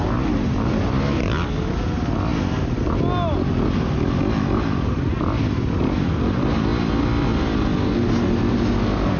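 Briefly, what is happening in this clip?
Several off-road dirt bike engines running and revving together, pitch rising and falling continuously, as riders gun their bikes to get through a jam of downed bikes on a loose dirt climb.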